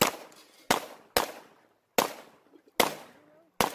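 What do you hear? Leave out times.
Pistol fired in a string of about seven shots at an uneven pace, some as quick pairs, each crack fading quickly.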